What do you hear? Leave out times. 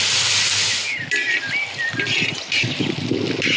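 Diced potatoes frying in hot oil in a wide metal pan.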